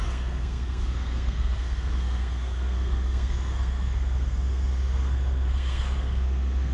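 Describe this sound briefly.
Car engine and road noise heard from inside the cabin while driving: a steady low drone.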